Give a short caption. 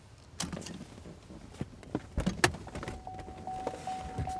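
Car interior sounds: clicks, knocks and rustling as a car door is opened and someone climbs out.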